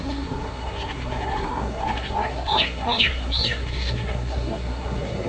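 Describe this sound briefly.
Assorted Australian birds chirping and calling, with chickens clucking in the background and a low steady hum underneath. Short chirps come in scattered runs.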